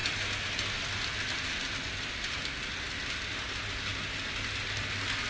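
Electric model train running up a spiral helix track: a faint, steady whirring rattle of its wheels and motor on the rails, with light clicks throughout.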